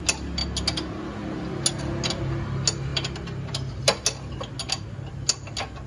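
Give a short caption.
Hand wrench being worked on the lower ball-joint nut of a Porsche Boxster 986 front suspension.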